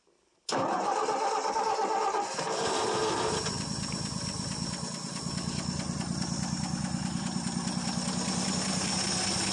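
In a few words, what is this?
truck engine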